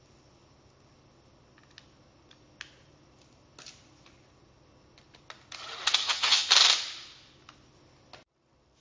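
Power-tool parts being handled: a few light clicks, then a rapid clatter of clicks for about a second and a half as the plastic housing and motor unit knock together. A low background hum cuts off abruptly near the end.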